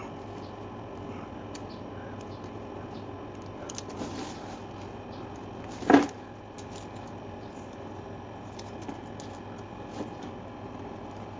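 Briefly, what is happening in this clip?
Paper and masking material being handled while a leather backpack is masked off for painting, over a faint steady hum.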